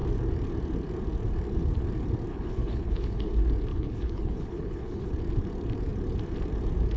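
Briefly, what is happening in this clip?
Wind rumbling on the microphone while riding a bicycle, with small scattered clicks and rattles.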